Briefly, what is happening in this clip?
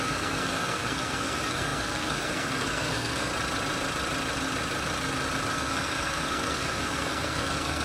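Car engine idling, heard close up under the bonnet, with a steady high whine running over it: the odd noise the engine is making.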